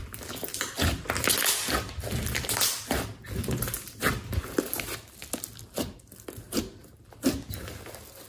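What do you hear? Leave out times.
Glossy slime being squeezed, kneaded and stretched by hand, crackling and popping in bursts of rapid clicks.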